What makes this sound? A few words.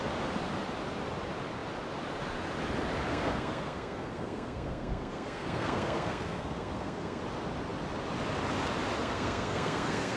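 ocean waves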